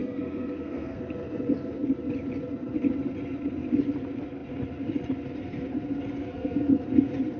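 Tandem mountain bike rolling fast on asphalt: a steady hum from the tyres and drivetrain, with light rattles over it.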